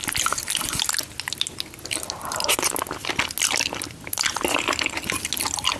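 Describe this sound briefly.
Close-miked wet chewing and slurping of creamy white-sauce pasta with shrimp, full of small sticky mouth clicks and smacks.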